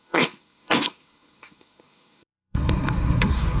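A man making two short mouth noises in imitation of a fish drinking water. About a second later the sound drops out, and near the end a steady low outdoor background noise begins.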